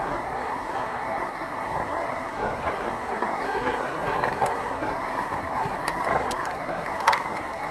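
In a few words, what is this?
bicycle tyres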